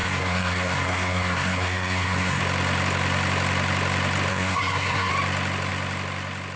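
Heavy truck diesel engine idling steadily, fading out near the end.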